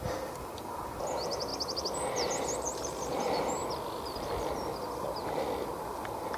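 A small bird singing faintly: a quick trill about a second in, then a run of fast high chirps over the next few seconds, over a low rumble of wind on the microphone.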